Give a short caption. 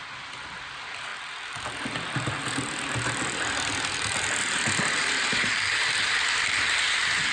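Model train running past on the layout track: a rolling rattle with scattered clicks from the wheels on the rails and a steady hiss of running noise.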